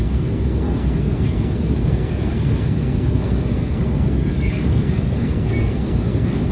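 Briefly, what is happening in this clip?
Steady cabin noise of an Embraer 190 airliner in flight, heard from a window seat inside the cabin: an even, deep rush of its two GE CF34 turbofans and the airflow over the fuselage while the aircraft is on its approach descent.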